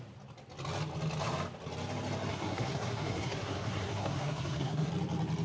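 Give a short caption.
Tube-frame off-road buggy's engine revving hard under load on a steep mud climb.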